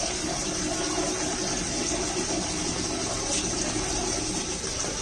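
Water running steadily, a continuous even rush.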